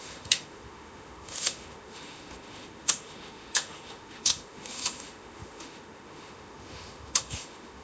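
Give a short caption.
Crisp crunching as a peeled piece of fruit is bitten and chewed close to the microphone: about a dozen sharp, irregular crunches.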